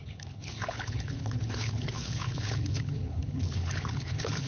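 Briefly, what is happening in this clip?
Wet charcoal chunks squeezed and crumbled by hand in a plastic tub of water.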